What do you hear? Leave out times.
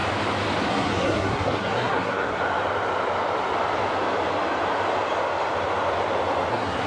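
Freight train of double-deck car-transporter wagons loaded with new cars rolling past: a loud, steady rumble and rush of wheels on rail.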